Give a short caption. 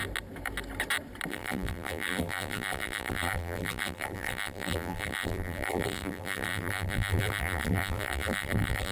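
Paddle splashes and water slapping against a canoe hull, irregular small splashes and clicks over a low steady rumble.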